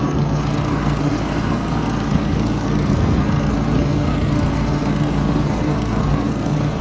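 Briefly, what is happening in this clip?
Toro TimeMaster walk-behind mower's single-cylinder Briggs & Stratton engine running steadily at an even speed while mowing grass.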